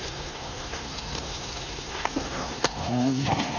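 Barbecue-sauce-basted chicken drumsticks sizzling on a kamado grill's grate: a steady hiss with a few sharp crackles.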